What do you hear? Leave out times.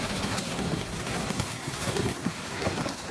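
A heap of freshly landed dolphinfish and tuna flapping and slapping on a wet boat deck and against each other: a dense, continuous patter of wet slaps.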